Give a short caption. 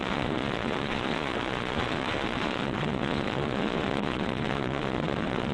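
Heavy wind buffeting on a mountain bike's handlebar-mounted camera microphone during a fast downhill run, mixed with the rattle and jolts of the bike over a rough dirt track.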